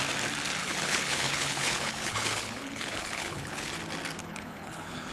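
Foil-lined food bag crinkling and rustling while crisp fried chicken pieces are shaken out of it onto a plastic plate, a dense crackly rustle that dies down about four and a half seconds in.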